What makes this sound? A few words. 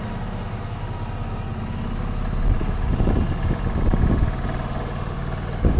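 utv engine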